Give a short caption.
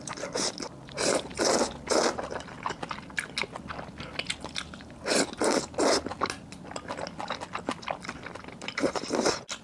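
Close-up chewing and crunching of a crisp-crusted roujiamo flatbread sandwich, in irregular clusters of bites and wet mouth sounds.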